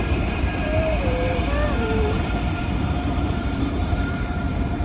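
Train moving in a station: a steady low rumble with a constant hum, and a few short falling squeals a second or two in.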